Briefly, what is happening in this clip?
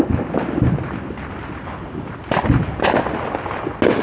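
Fireworks going off.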